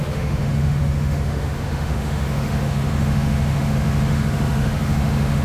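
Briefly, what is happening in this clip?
Truck engine running steadily at idle.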